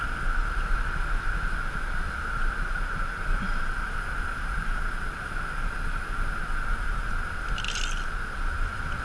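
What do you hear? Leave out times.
Wind buffeting the microphone of a body-worn camera during a rope descent.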